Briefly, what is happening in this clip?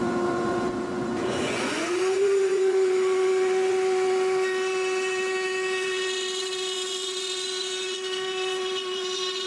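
Router on a router table whining steadily while its bit cuts MDF, with a noisy rasp of cutting under the whine.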